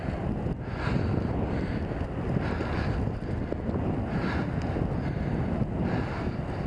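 Wind buffeting a helmet-mounted camera's microphone while riding a mountain bike: a loud, steady low rumble, with a higher hiss that swells every second or two.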